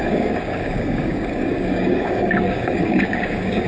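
Steady, muffled underwater noise of a swimming pool picked up by a submerged camera, with water churned by swimmers' fins close by.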